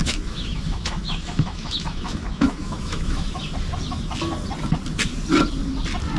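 Chickens clucking and chirping now and then, among scattered light ticks and knocks.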